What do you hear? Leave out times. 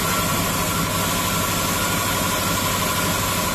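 A machine running steadily: a constant hum with a high whine and hiss.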